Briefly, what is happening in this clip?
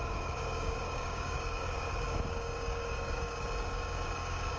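BMW R 1200 GS boxer-twin engine running as the motorcycle rides along, heard from a camera at the handlebars: a steady low rumble with an even whine.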